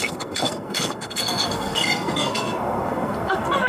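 Empty glass beer bottles clinking and knocking as they are fed one after another into a bottle bank, with a quick run of sharp glass clinks in the first two and a half seconds.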